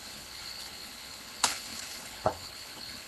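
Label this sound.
clicks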